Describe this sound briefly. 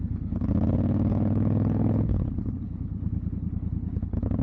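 Triumph Scrambler 1200 XC's parallel-twin engine running under way.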